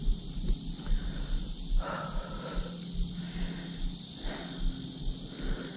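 Insects buzzing steadily at a high pitch, under a hiker's regular low thumps of footsteps on rock, with hard breathing twice.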